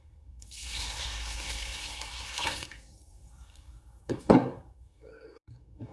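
Tap water running into a stainless steel Instant Pot inner pot of dry wheat berries for about two seconds, to rinse them. About four seconds in come two loud knocks.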